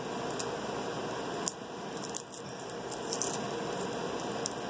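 Papery garlic skins crackling and rustling as cloves are peeled by hand, with scattered sharp clicks over a steady hiss.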